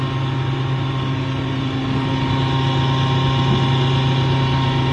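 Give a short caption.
Arminox 1000 l/h disc separator with a manually cleaned bowl running at speed while separating milk: a steady hum from its motor and spinning bowl.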